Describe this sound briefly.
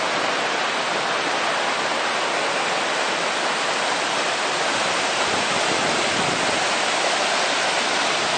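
Mountain stream cascading over rock slabs into a pool, a steady, even rush of falling water.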